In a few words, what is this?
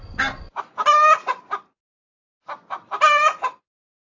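chicken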